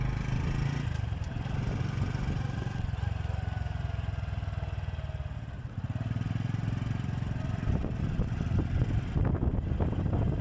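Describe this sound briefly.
Honda Super Cub's small single-cylinder four-stroke engine running as the bike rides along.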